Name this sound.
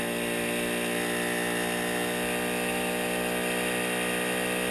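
vehicle engine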